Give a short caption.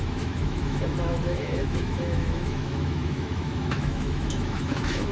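A steady low background hum.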